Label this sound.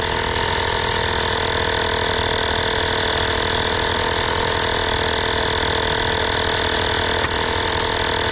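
air compressor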